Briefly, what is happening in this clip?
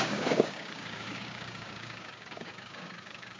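Land Rover Defender Td5's five-cylinder turbodiesel engine pulling up a steep rocky track in a low gear, growing louder as it nears.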